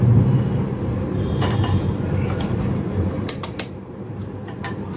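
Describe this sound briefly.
Kitchen handling sounds: a metal spoon clinking and scraping against a glass jar and a plate of toast, with scattered light knocks as the jar is handled.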